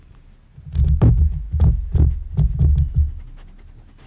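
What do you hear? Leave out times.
Samoyed sniffing a yellow bell pepper right at the microphone.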